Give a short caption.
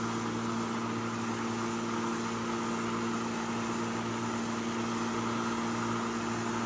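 Lightweight corded electric lawnmower's motor running steadily just after start-up: an even hum with a thin high whine over it.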